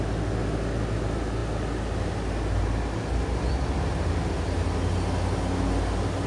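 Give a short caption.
Outdoor unit of an Emailair split-system air conditioner running: a steady low compressor hum with fan noise over it.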